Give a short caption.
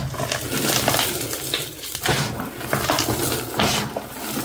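Rubber-gloved hands squeezing and crumbling pressed, dyed gym chalk: repeated soft crunches with sharp crackles as the clumps break, and dry powder sifting down into a plastic tub.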